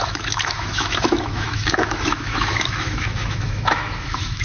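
A tiling sponge being rinsed by hand in a bucket of water: water sloshing, splashing and dribbling as it is worked about.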